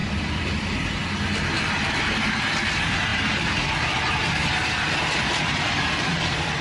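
Lionel Trackmobile O-gauge model locomotive running at full speed on three-rail track, with no sound system fitted: its small electric motor and gears whir and its wheels roll, with a few light clicks. The whir grows louder over the first few seconds and eases off near the end.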